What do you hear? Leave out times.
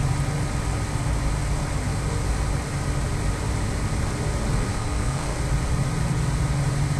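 Steady, loud background hum and hiss, the same machine-like noise that lies under the narration.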